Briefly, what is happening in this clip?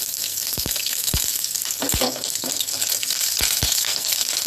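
Butter and vegetable oil sizzling in a hot frying pan, a steady hiss with sharp pops and crackles as the butter melts and foams.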